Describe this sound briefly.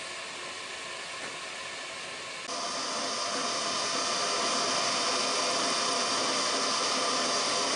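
Milling machine motor: a steady machine hum.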